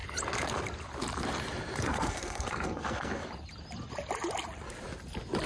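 Water splashing and sloshing with scattered knocks, loudest a little over one and a half seconds in: a hooked freshwater drum being brought in at the water's edge.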